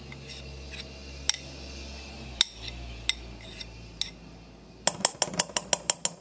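Metal spoon clinking and scraping against ceramic and stainless steel bowls while scooping out sticky solid coconut oil. A few scattered clinks are followed, about four and a half seconds in, by a quick run of taps, roughly eight a second, over a low steady hum.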